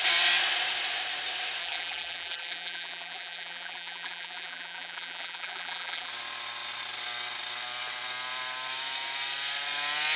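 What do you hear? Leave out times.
Gearbox kart engine heard onboard, its revs climbing and falling as the kart accelerates and slows.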